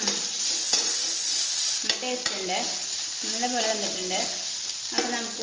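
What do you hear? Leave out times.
Food sizzling as it fries in oil in a pan, with a steady hiss and occasional clicks as it is stirred.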